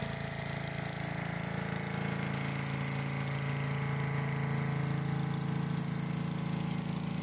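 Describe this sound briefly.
Pressure washer engine running steadily, with the hiss of water jets spraying under a rotary surface cleaner on concrete.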